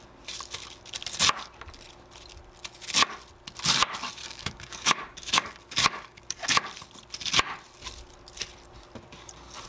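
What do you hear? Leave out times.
Chef's knife chopping vegetables (onion, green onion, cabbage) on a wooden cutting board.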